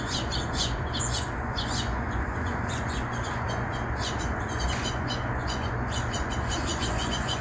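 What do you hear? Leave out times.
Small songbirds chirping repeatedly, with short high calls coming in quick runs throughout, over a steady low background noise.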